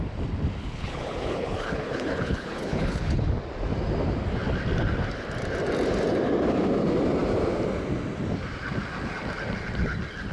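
Wind buffeting the microphone over surf, with waves washing up in a swell about five and a half seconds in and again near the end.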